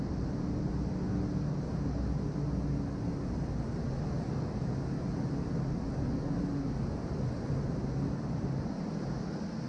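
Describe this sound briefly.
Speedboat engines running hard under way, a steady low drone, over rushing, churning water and wind buffeting the microphone.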